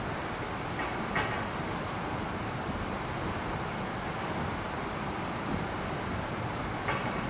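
Vacuum cleaner motor running with a steady whirring hiss, with a few short clicks and knocks, two close together about a second in and one near the end.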